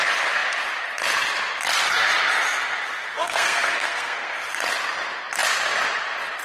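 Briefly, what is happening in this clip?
Ice hockey shots.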